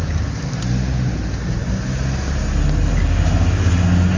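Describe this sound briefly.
Car engine and road noise heard from inside the cabin as the car pulls away and drives along a town street, a low hum that rises and eases with the throttle.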